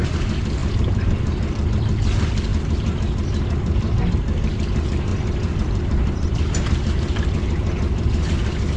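A sailing yacht's inboard diesel engine running steadily, a low even drone.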